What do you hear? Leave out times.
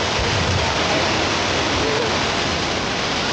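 Water pouring steadily from a splash pool's spray features and splashing onto the pool surface.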